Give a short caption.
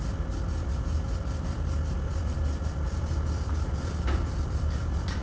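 Steady low machine drone, unchanging in level, with a few faint clicks scattered through it.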